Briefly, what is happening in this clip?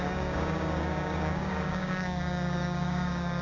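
Multicopter's electric motors and propellers running, heard from a camera mounted on the craft itself.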